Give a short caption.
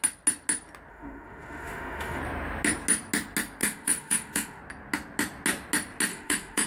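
Quick hammer blows on a steel drift against an Opel Corsa rear brake drum hub, knocking out the wheel bearing.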